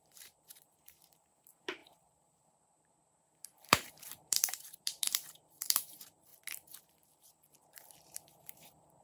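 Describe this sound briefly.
Glossy slime squeezed out of a plastic bottle and worked by hand, making irregular sticky pops and crackles.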